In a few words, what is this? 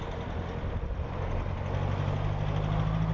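e-bike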